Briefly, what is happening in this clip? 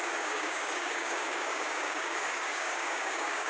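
Steady, even hiss of heavy rain.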